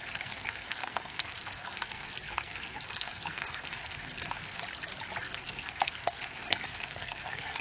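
Shallow forest creek trickling over stones: a steady light babble of running water, dotted with many small drips and plinks.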